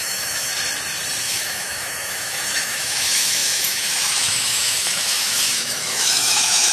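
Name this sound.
cutting torch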